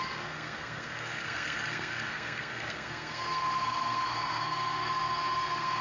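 Refrigerant vacuum pump running steadily, pulling a vacuum through the manifold gauge's low side to clear air out of an air-conditioning system after a leak. The sound grows louder and a steady high whine comes back about three seconds in.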